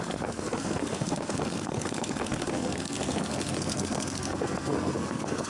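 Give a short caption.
Motorcycle engine running at road speed under a heavy rush of wind noise on the microphone, its pitch rising and falling slightly with the throttle.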